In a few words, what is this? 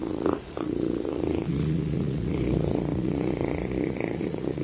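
kitten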